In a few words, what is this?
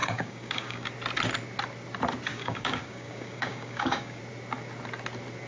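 computer keyboard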